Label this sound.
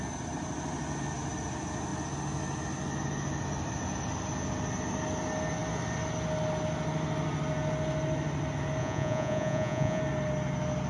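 diesel engine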